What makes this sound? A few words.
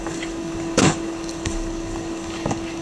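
room tone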